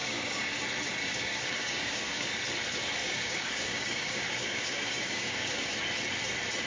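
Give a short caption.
Metal lathe running steadily under power while a boring bar cuts a taper into the bore of a small sprocket held in soft jaws, its gear drive giving a steady whine over a dense mechanical clatter.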